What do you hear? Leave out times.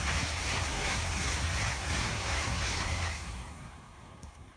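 Tokaido Shinkansen high-speed train passing close by at speed.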